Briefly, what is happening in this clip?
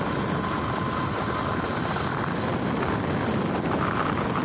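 A motorbike running on the move, with dense rushing road and wind noise and no clear engine note.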